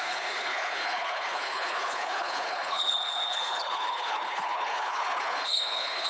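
Basketball game sounds in a gym hall: a basketball bouncing on the court over a steady din of crowd noise, with high squeaks about halfway through and again near the end.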